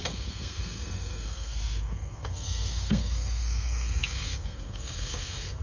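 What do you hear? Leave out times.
Aerosol can of tire foam spraying in long hissing bursts broken by short pauses.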